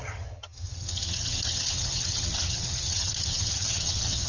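Fish sizzling in a wire grill basket over glowing charcoal, with scattered small crackles over a low steady rumble, starting after a brief quiet gap under a second in.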